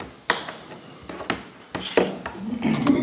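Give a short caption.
Microphones and small recorders being handled and moved about on a wooden tabletop: a series of sharp clicks and knocks with dull handling rumble.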